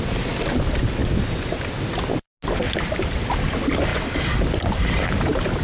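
Wind buffeting the microphone over water lapping against the hull of a drifting jet ski, with scattered light ticks. The sound cuts out completely for a moment about two and a half seconds in.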